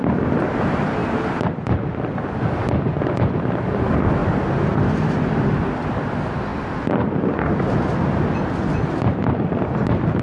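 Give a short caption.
Aerial fireworks display.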